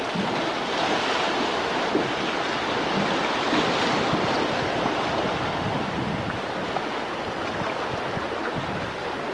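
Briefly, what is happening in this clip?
Fast river water rushing through a riffle of standing-wave rollers alongside a drift boat.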